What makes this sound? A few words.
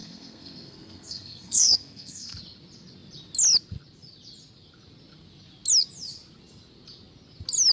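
white-eye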